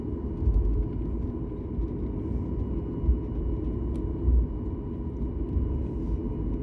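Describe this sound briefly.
Steady low rumble of an airliner cabin while the plane taxis, its jet engines at low power with a faint steady whine. A few light knocks come through at intervals.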